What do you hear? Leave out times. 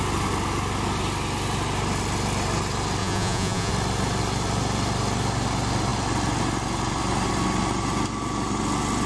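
Walk-behind brush mower's small gas engine running steadily as it cuts through tall, overgrown grass.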